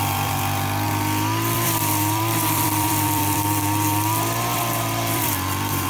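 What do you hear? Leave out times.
Two-stroke brushcutter engine running at high throttle while cutting tall grass, its pitch wavering as the load changes.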